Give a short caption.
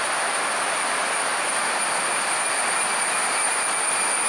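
Forest insects drone with a steady high whine over a constant hiss.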